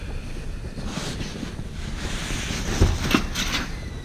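Wind buffeting the microphone in blowing snow, with a few sharp knocks about three seconds in.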